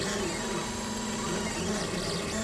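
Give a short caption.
Gravograph M20 three-axis engraving machine running a diamond drag engraving job: its axis motors whine in tones that rise and fall as the head changes speed and direction, with a couple of brief breaks where the motion stops and restarts.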